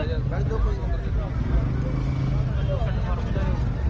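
Men's voices talking nearby over a steady low rumble, with the loudest talk in the first second.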